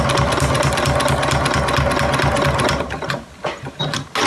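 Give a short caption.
Domestic electric sewing machine stitching steadily through a paper foundation template and fabric, a fast even run of needle strokes over a low motor hum.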